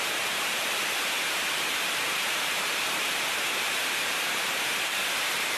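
General Electric F101 turbofan engine running on a test-cell stand, a steady rushing jet noise strongest in the upper middle range.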